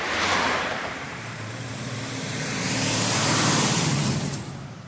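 Cars passing by on a road, engine and tyre noise swelling as each goes past, loudest about half a second in and again around three to four seconds, then fading away near the end.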